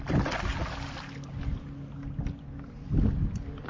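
Wind buffeting the microphone and choppy waves splashing against a kayak hull, in gusts, with a steady low hum underneath.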